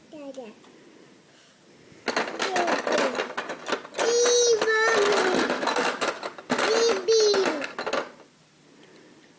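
Small plastic toys rattling and clattering as a toddler rummages through them in a box, starting about two seconds in and stopping near the end. A toddler's high-pitched babbling vocalizations come twice during the rattling.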